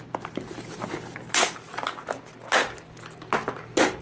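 A clear plastic tackle box and a soft fabric tackle bag being handled. Several sharp plastic clacks and knocks come about a second apart, with faint rustling between them.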